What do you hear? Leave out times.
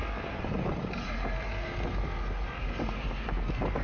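Boat engine running steadily as the boat cruises across open water, with wind buffeting the microphone.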